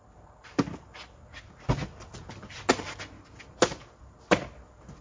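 Kicks landing on a handheld kick paddle and kick shield: five sharp slaps about a second apart, with softer smacks and foot shuffles between them.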